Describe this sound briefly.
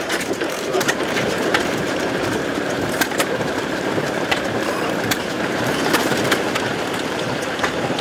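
Small vintage stationary engines running together, a steady mechanical clatter with irregular sharp clicks.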